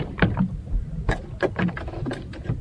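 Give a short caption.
Small fishing boat drifting at sea.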